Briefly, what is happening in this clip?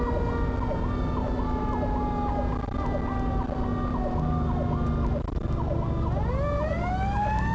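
Fire engine running with its siren.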